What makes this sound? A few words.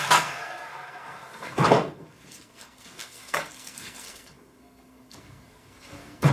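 power saw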